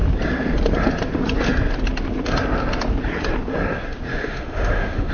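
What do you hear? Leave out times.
Mountain bike riding fast down a dirt singletrack: tyres rumbling over dirt and leaves, wind on the microphone, and the chain and frame clattering over bumps.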